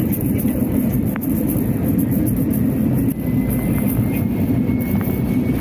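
Steady cabin noise inside an Airbus A320 airliner on its descent: the low rumble of the engines and rushing air. A faint thin whine comes in a little past halfway and rises slowly in pitch.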